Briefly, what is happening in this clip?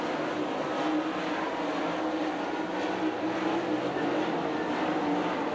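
Several dirt late model race cars' V8 engines running hard as the field laps a dirt oval, loud and continuous with no letup.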